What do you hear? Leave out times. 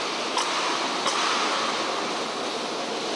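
Steady hiss of falling rain.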